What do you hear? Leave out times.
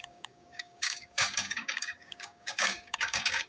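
Irregular small plastic clicks, taps and rattles as a toy railway coach is handled and screwed back together, with a few sharper knocks of the coach set down on the tabletop.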